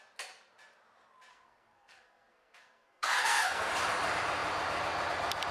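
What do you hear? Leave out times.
A few faint clicks.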